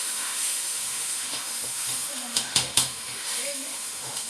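Chicken in thick tomato sauce sizzling in a stainless steel pot as it is stirred with a slotted spatula. Three sharp knocks of the spatula against the pot come close together a little after halfway.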